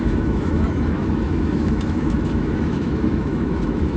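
Steady low rumble inside the cabin of a Boeing 737-800 taxiing, its CFM56 engines running at idle thrust.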